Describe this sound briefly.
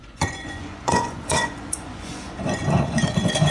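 Ice cubes dropped into drinking glasses.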